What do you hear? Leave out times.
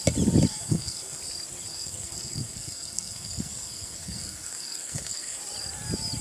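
Outdoor rural ambience.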